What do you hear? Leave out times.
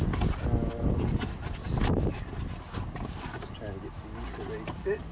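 A cardboard case of bottles being handled in a car's cargo area: irregular heavy thuds and knocks as it is set down and the bottles are moved around in it.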